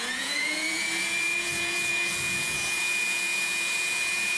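Wet/dry shop vacuum starting up, its whine rising over about a second and then holding a steady pitch, while a cordless drill bores a pilot hole into a wooden wall stud.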